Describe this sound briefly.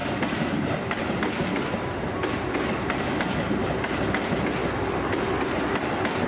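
INKA 2016 trainset passenger coaches rolling past on their TB1014 bogies: a steady rumble with wheels clacking over rail joints and points, irregular clusters of clicks, and brief faint wheel squeals now and then.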